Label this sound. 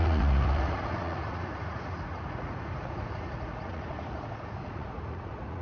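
diesel truck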